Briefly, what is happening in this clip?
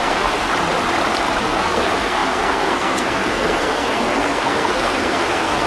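Shallow creek water running steadily over a small rocky cascade.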